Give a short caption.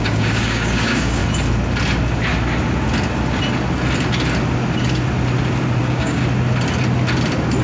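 Route/destination rollsign on a PCC streetcar being scrolled, its mechanism giving irregular clicks and rattles as the destination curtain winds past.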